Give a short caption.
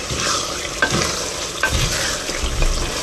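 Wooden spoon stirring and scraping minced meat and spinach around an aluminium pot, with a few sharp knocks of the spoon against the pot, over a faint steady sizzle of the mixture frying. The sizzle has nearly died away: the water has cooked off and the meat is frying in its own released oil, the sign that it is fully bhuna.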